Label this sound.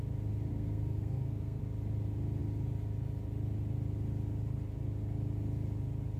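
boat engine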